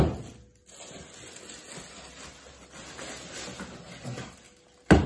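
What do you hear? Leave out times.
Shoe box being unpacked.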